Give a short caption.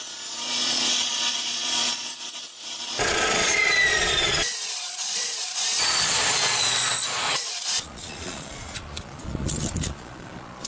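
Benchtop table saw cutting small wooden pieces in several short, separate passes, its motor running with a steady hum under the noise of the blade in the wood.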